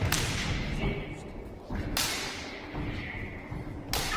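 Polycarbonate lightsaber blades clashing in sparring: four sharp cracks about two seconds apart, the last two close together near the end, each ringing out in the echo of a large hall.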